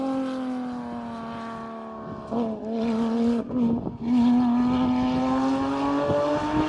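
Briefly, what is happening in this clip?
Porsche 997 GT3 rally cars' flat-six engines at high revs.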